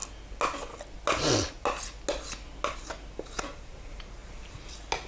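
Metal spoon tapping and scraping against a plastic tub and a plastic mixing bowl while soft butter is scooped out and dropped in: a dozen or so irregular clicks, with a longer scrape about a second in.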